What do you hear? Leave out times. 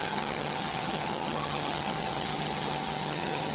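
Steady machinery noise of a running aluminum cookware production line, with conveyor belt and presses, carrying a constant mid-pitched whine.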